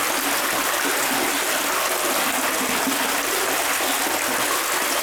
Gembloux, Belgique - Strange bubbles
In an underground mine, a very strange bubbles system, in a water tank. This is natural and this comes back naturally every 50 seconds. But why ??? In fact, it was funny.